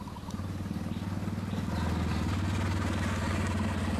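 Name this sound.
vehicle engine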